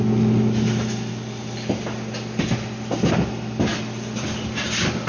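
A steady low hum with a handful of soft knocks and shuffling in the middle stretch: a person moving about and walking up to the table.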